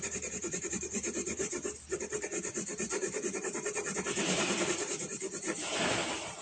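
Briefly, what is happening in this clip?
6B graphite pencil shading on paper.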